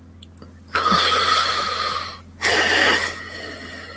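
A man breathing close to a microphone: a longer breath about a second in and a shorter one near the end, over a faint steady hum.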